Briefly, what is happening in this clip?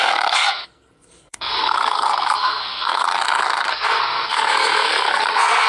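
Gorilla calling in rough, noisy vocalisations.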